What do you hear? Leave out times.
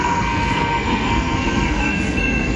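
CN veteran-scheme freight locomotive 3015 blowing its multi-chime air horn for the crossing: a blast, a short gap.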